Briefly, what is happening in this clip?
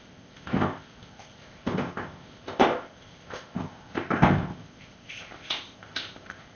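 Irregular knocks and clicks of kitchen handling around a wok where tomato paste is frying in oil.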